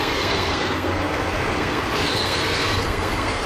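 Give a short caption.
A train rolling past, steel wheels on rail.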